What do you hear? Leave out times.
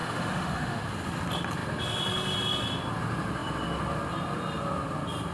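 Steady rumble of passing road traffic, with brief high tones that come and go.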